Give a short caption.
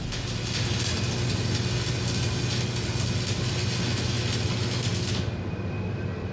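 Electric arc welding.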